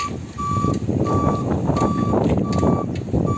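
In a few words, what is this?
reversing alarm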